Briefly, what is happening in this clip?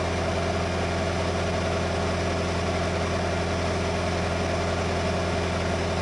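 Heavy truck's diesel engine idling steadily, a constant low hum that holds the same pitch throughout.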